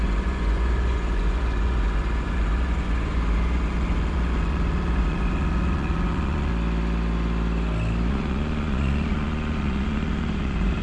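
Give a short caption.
Kubota compact tractor's diesel engine running at a steady speed while its front loader pushes a car.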